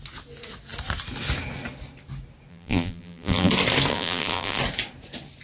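Magic: The Gathering cards being flipped through and sorted by hand: a run of light card clicks and snaps, one sharper snap about three seconds in, then a louder rustle lasting about a second and a half.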